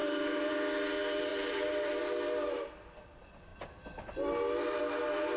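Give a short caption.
Steam locomotive whistle on a narrow-gauge train blowing two long blasts, each a chord of several notes sounding together.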